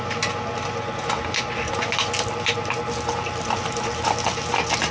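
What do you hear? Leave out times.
Empty aluminium Coke can being turned against a blade to cut it around, giving irregular small clicks and crinkles of the thin metal.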